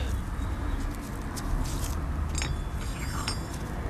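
A few faint, light metallic clicks and clinks as the butterfly (throttle) valve plate of a Bing carburettor is handled and fitted into its throttle shaft, over a steady low room hum.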